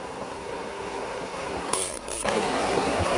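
River water running over a shallow, rocky riffle: a steady rush of water, with short louder hisses near the start and again about two seconds in.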